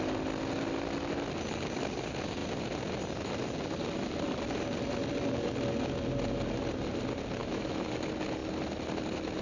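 KTM 990 SMT's V-twin engine running through a LeoVince aftermarket exhaust while under way, its pitch shifting a little with the throttle, over a steady rushing noise.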